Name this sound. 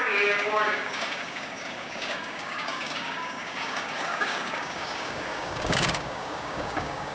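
ambient noise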